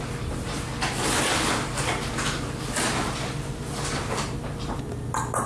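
Rustling and handling noises, then three sharp clicks or clinks in quick succession about five and a half seconds in.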